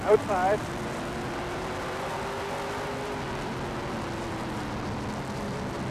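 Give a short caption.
Late model stock car's V8 engine heard from the onboard camera at racing speed.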